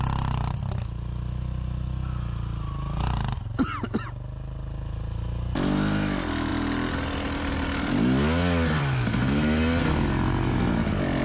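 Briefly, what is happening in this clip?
Enduro motorcycle engines.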